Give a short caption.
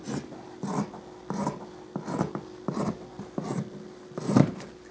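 Scissors snipping through a double layer of cotton batting.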